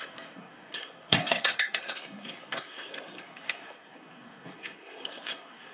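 Small hard objects clinking and clattering as they are handled, with a burst of knocks and ringing clinks about one and a half seconds in, then a few scattered clicks.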